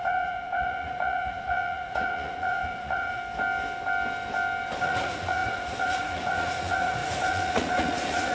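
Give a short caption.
Railway level-crossing warning bell ringing while a Kotoden 1100-series electric train approaches, its running noise swelling.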